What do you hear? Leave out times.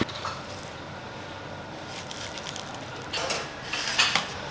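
Clatter of dishes and utensils.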